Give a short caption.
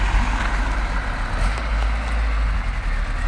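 Volkswagen Passat B4 estate driving slowly away over brick paving.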